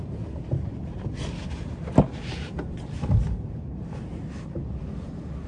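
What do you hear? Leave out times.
Plastic iced-coffee cup with a dome lid being handled on a table.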